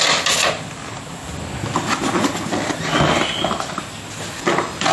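Cardboard box and plastic packaging being handled: a sharp rustle and knock at the start, faint scattered rustling, another brief rustle about three seconds in and a click near the end.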